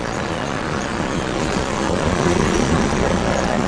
montelparo, paesaggi umani, 2 maggio 2008, 11.19
Montelparo Province of Fermo, Italy